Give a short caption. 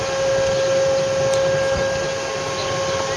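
Steady machinery hum with a constant whine over a low rumble, from a Great Lakes bulk freighter.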